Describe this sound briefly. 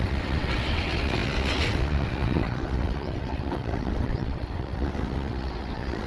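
A freight train of double-stack container well cars rolling past, its steel wheels running on the rails in a steady rolling noise.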